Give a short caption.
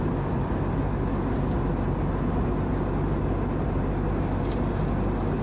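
Steady low drone of an airliner cabin in cruise flight: engine and airflow noise heard through the cabin, with a few faint clicks.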